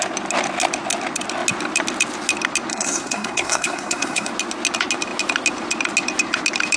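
A teaspoon stirring tea in a tulip-shaped Turkish tea glass, clinking against the glass quickly and evenly, about five times a second, each clink with a short glassy ring.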